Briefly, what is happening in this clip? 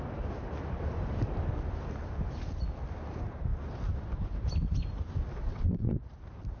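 Outdoor ambience of a group on foot: heavy wind noise on the microphone, footsteps and indistinct voices, with a few short high bird chirps.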